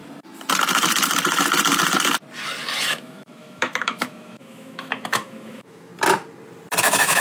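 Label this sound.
grater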